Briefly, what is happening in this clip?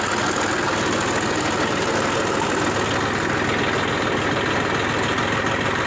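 Tractor engine running steadily while it drives a chaff cutter through a shaft.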